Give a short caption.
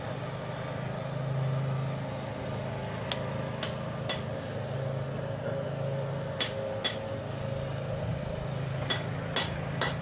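Hammer blows driving a chisel into a red-hot railroad spike on an anvil to punch the tomahawk's handle hole.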